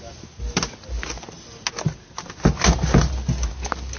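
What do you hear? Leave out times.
Scattered clicks and knocks of handling inside a small motorhome.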